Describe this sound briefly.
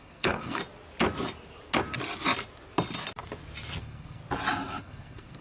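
Cleaver chopping cooked quail on a wooden cutting board.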